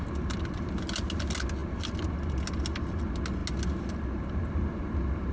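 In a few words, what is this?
paper bag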